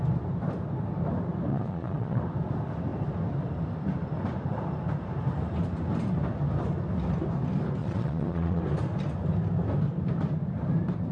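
Cave tourist train running, with a steady low rumble from the carriages and wheels clicking over rail joints. The clicks come more often from about halfway through.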